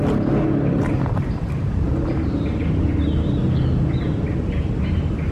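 Outdoor ambience: small birds chirping in short high calls, over a low motor hum that fades about a second in.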